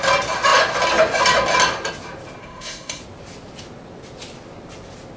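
Kitchen handling noise: dishes and utensils clinking and clattering for about two seconds, then a few light, scattered knocks and clicks.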